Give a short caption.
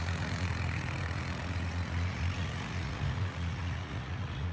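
Hammerhead R-150 utility vehicle's small single-cylinder gas engine running steadily as it is driven over snow.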